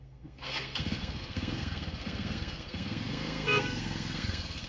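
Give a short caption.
A motor vehicle passes close by.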